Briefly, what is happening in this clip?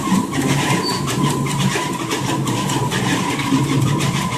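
Turntable stretch wrapper running, its turntable rotating the pallet while 18-inch 80-gauge blue stretch film is drawn off the roll under brake tension alone, with no pre-stretch head. It gives a steady wavering whine over a low rumble.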